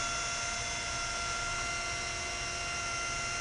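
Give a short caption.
Handheld electric glass polisher running against window glass with a steady whine, working stains off the pane.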